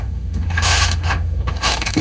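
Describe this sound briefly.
Socket ratchet turning an oil drain plug back into the oil pan, with irregular clicks and short scraping strokes as the plug is run in and snugged.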